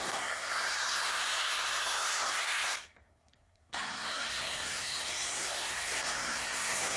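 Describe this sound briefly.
Scissors gliding through wrapping paper in long cuts.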